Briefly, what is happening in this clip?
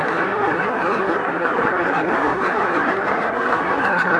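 Steam rack locomotive B 2503 pulling away under steam, a steady hiss and running noise.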